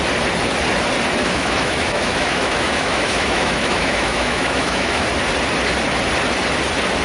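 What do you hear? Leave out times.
Steady rain falling on a corrugated zinc roof: an even, unbroken hiss made of countless small drop impacts on the metal sheets.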